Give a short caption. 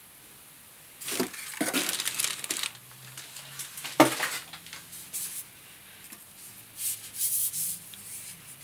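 Unboxing handling noise: cardboard and plastic wrap rustling as a Dyson V7 vacuum's extension wand is moved about in its box.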